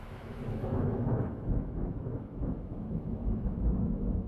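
Rolling thunder during rain: a deep rumble swells about a second in and dies away near the end, over steady rain.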